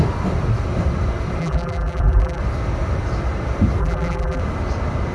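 R68A subway car running along the line, heard from inside the car: a steady low rumble of wheels on rail with a faint steady high tone. A single knock comes about four seconds in.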